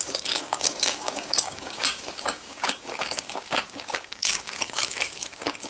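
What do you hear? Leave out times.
Biting and chewing of sauce-coated spicy chicken wings and meat being torn from the bone, heard as irregular sharp crunches and clicks throughout.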